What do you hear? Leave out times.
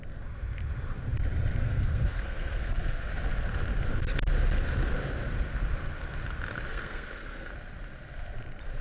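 Wind buffeting the microphone of a skydiver's camera during descent under an open parachute.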